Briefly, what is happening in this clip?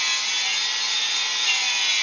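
Angle grinder with a twisted wire wheel running against rusty steel, stripping rust and old paint down to bare metal. A steady hissing scour over a motor whine that wavers in pitch as the wheel is pressed into the metal. It breaks off briefly a few times.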